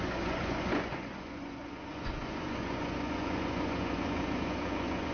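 Diesel engine of a Sandvik DS311 rig idling steadily, with a short knock about a second in and a low thump a little later.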